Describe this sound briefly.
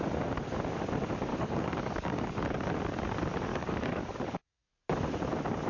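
Loud, steady wind rush buffeting the microphone in the open cockpit of a Boeing PT-17 Stearman biplane in flight, with its Continental R-670 radial engine running underneath.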